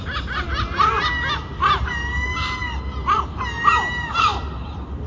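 Gulls calling: a rapid series of short pitched calls with a few longer held notes, stopping about four and a half seconds in.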